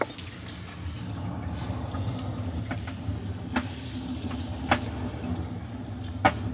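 Water dripping inside a traction engine boiler's smokebox and fire tubes: four sharp drops, irregularly spaced, over a steady low hum.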